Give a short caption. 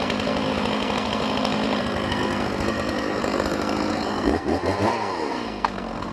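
Chainsaw running steadily.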